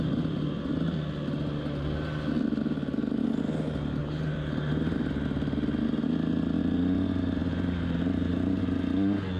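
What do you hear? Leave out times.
KTM SX 125 two-stroke motocross engine running at low, varying revs as the bike rolls slowly.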